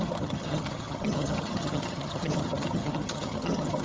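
Rain and thunderstorm noise with a steady low rumble under a supercell, swelling louder three times at even intervals of a little over a second.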